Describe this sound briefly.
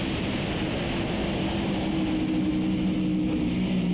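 Light modified pulling tractor's engine at full throttle during a pull: a loud, steady drone held at high revs with little change in pitch.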